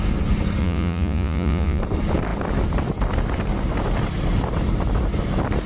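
Wind buffeting the microphone on a moving motorcycle, mixed with engine and road noise. A steady low hum fades out about one and a half seconds in.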